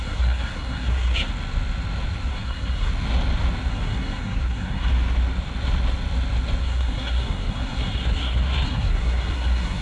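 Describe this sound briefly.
Hozaka 150 GNX motorcycle cruising at highway speed: a steady, heavy rush of wind buffeting the microphone, with the engine running evenly underneath.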